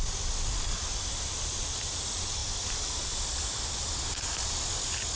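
Steady outdoor background: a low rumble and an even high hiss, with a few faint clicks near the end.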